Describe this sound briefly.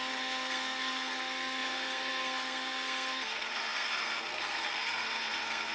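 Orpat 1200-watt mixer grinder switched on and running loud and steady, grinding whole dry red chillies in its small stainless-steel jar.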